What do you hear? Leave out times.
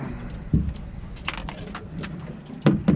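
Steady low wind rumble on an open fishing boat, with a few sharp knocks and clatters of fish and gear being handled on the deck.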